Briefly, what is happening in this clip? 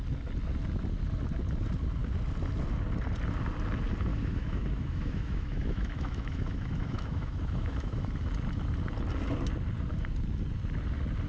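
Wind buffeting the camera's microphone over the rumble of a Yeti SB66 mountain bike's tyres rolling fast down a dirt trail, with scattered small clicks and rattles from the bike.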